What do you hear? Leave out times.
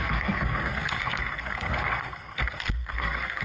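Whitewater rushing and waves slapping and splashing over a kayak's bow onto a bow-mounted GoPro as it runs a rapid, a dense noisy roar with a low rumble.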